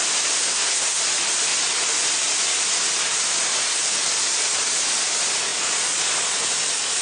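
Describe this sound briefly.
Safety valves of the rebuilt Bulleid West Country class steam locomotive 34046 Braunton blowing off with a loud, steady hiss: the boiler is at full working pressure while the engine stands.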